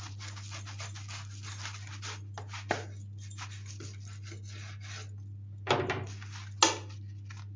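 Kitchen knife sawing through crisp, toasted yufka pizza toast on a wooden cutting board: a dry, scratchy crunching of the crust, with two louder knocks about six and seven seconds in.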